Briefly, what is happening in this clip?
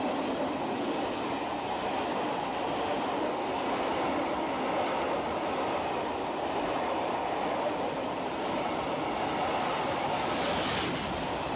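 Freight train of open-top wagons passing close at speed.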